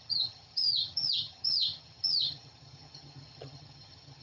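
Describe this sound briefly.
Baby chicks peeping: many short, high, downward-falling peeps in quick runs.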